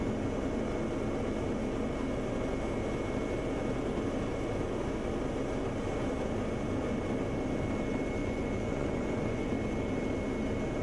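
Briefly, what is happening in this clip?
Steady cabin noise of a helicopter in flight, heard from inside the cabin: a constant engine and rotor drone with a faint, thin high whine running through it.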